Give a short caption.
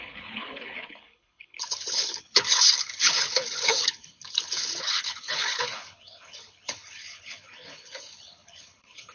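Fresh milk being ladled and poured in an aluminium cooking pot, splashing and trickling in stretches with a couple of short pauses.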